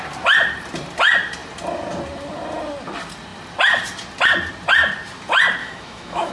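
A small dog barking sharply: three barks, a pause of about two seconds, then four more, with a softer wavering sound in the gaps.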